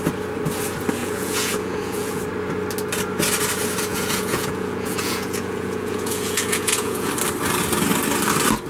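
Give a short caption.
A cardboard shipping box being opened and unpacked by hand: scraping and rustling of cardboard flaps and tape, and scattered clicks and knocks as the knife boxes inside are shifted.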